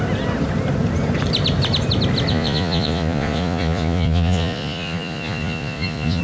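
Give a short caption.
Wild birds calling around a marsh over a steady low background.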